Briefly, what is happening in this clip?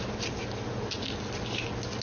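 Curry chicken gravy simmering in a non-stick pan, with faint scattered small pops and ticks from bubbles breaking over a low steady hiss.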